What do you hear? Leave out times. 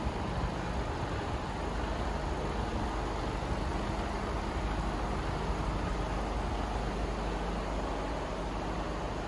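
Mercedes Actros 2445's 12.8-litre straight-six diesel idling steadily with a low hum.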